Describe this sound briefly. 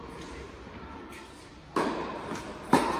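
Tennis ball being struck by rackets and bouncing on an indoor hard court.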